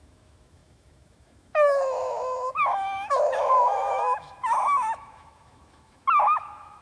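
A series of high, whining calls, about five in a row with short gaps, the longest lasting about a second, the pitch bending up and down.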